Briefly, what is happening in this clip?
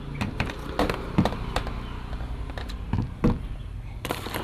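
Handling clatter: a plastic heat gun and its cord being picked up, moved and set down on a wooden plank table, giving scattered clicks and knocks.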